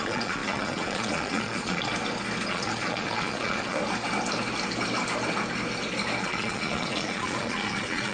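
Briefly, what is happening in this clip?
Steady rushing noise with a faint constant hum under it, unchanging throughout.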